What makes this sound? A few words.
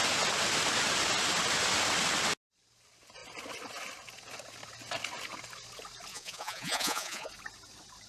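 rushing water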